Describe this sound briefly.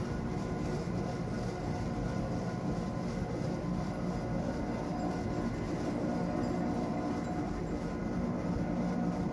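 A Wengernalpbahn electric rack-railway train running, heard from inside the carriage: a steady rumble with a constant motor hum and whine.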